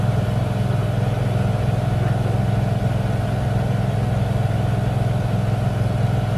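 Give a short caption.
Heavy truck diesel engines labouring slowly up an icy grade, a low, even drone that holds the same pitch throughout.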